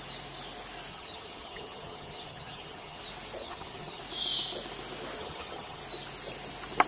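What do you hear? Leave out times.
Tropical ambience: a steady high-pitched insect drone.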